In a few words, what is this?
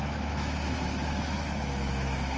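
skid steer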